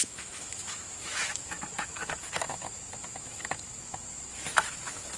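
Steady high-pitched insect chirring over a pond, with scattered short splashes and clicks as a hooked catfish is played at the water's surface. The sharpest click comes about a third of half a second in, another near the end.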